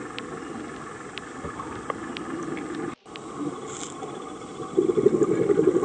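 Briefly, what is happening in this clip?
Underwater sound picked up through a camera housing.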